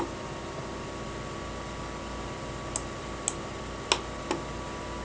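Computer mouse clicking: about five short, separate clicks, one near the start and four close together in the second half, over a faint steady electrical hum.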